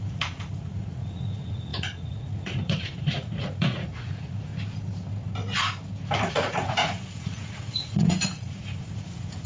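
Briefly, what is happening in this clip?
Kitchen clatter of metal utensils: a metal spatula knocking and scraping on an iron tawa, with clinks of jars and containers, over a steady low hum.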